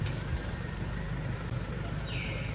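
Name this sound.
bird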